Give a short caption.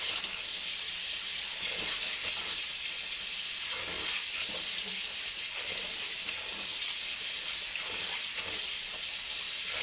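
Kitchen tap running hard onto cooked noodles in a stainless mesh strainer as hands scrub them vigorously to rinse them.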